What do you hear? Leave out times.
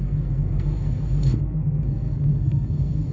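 Steady low rumble of a moving car heard from inside the cabin: engine and road noise, with a few faint clicks.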